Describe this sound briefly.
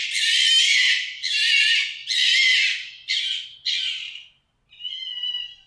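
Fox calls of the mating season.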